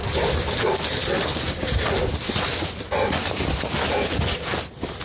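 A bullmastiff moving over dry leaves and grass: irregular soft footfalls, scuffs and rustles, with some dog snuffling. It dies down near the end as the dog stops and stands.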